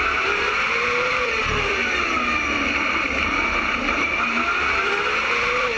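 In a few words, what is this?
race car engine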